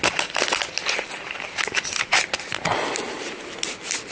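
Foil wrapper of a Pokémon TCG booster pack crinkling in the hands, with scattered small crackles and clicks as the pack and its cut-off top strip are handled.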